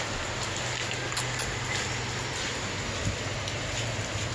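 Steady background noise with a constant low hum and a few faint clicks.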